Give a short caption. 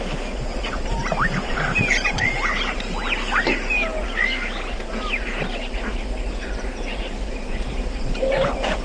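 A wild chorus of many short bird and animal calls, chirps and whistles, over a steady background hiss.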